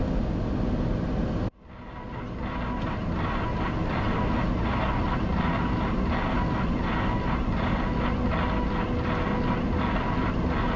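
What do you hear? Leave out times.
Steady flight-deck noise of an Embraer E-190 on approach: airflow and engine hum.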